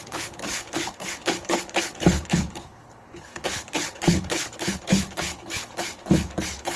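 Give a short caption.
Sandpaper rubbed by hand back and forth over the rusty steel blade of a masonry trowel.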